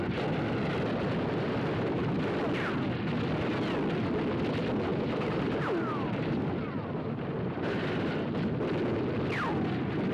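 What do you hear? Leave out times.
Steady, loud roar of battle noise, the supporting fire on the town blurring into one continuous rush with no single shots standing out.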